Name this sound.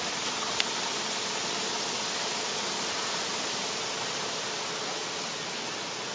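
background noise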